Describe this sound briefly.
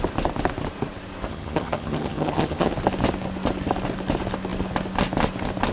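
Commercial planetary mixer whisking egg whites.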